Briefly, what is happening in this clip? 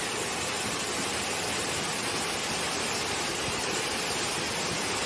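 Monsoon waterfall: a steady, even rush of falling water.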